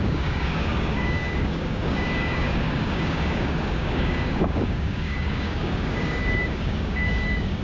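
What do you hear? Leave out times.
Diesel engine of a SANY SY500 excavator running hard under load while loading trucks, with a reversing alarm beeping at an even pace over it.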